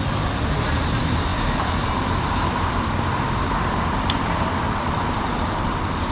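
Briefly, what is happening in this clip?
Steady low rumble of city traffic.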